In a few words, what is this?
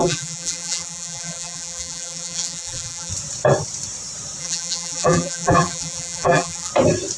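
frying pan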